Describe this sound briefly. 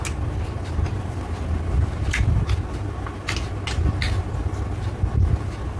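Close-up eating sounds: irregular sharp mouth clicks and smacks of chewing, over a steady low rumble.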